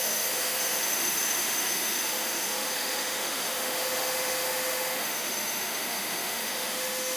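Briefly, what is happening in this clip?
Hoover Power Scrub Deluxe FH50150 carpet washer running as it is pushed over carpet: a steady motor rush with a thin whine on top.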